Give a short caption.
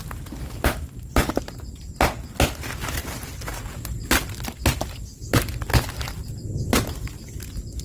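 A knife being batoned down through an upright stick of wood, its spine struck with a wooden baton to split it.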